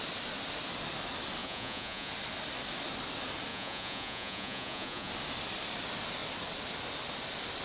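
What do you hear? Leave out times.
Steady, loud hiss of a high-pressure water spray from a pressure-washer wand, striking the car's wet paintwork.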